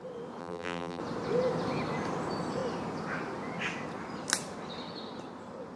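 Background nature ambience: a steady rushing noise with faint bird-like chirps and one sharp click about four seconds in, fading toward the end.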